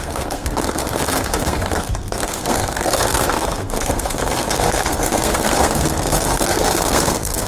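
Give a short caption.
Plastic snack bag crinkling and rustling as it is opened and rummaged through, with the crackle of a cellophane toy wrapper being pulled out.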